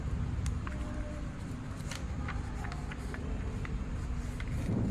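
Sheet of origami paper crinkling and crackling as it is folded and creased by hand, in scattered small ticks over a steady low hum. There is a soft thump about five seconds in.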